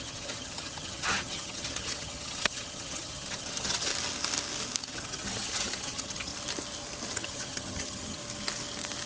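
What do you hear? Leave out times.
Beef rib-finger meat (galbi-sal) sizzling on a grill's wire grate.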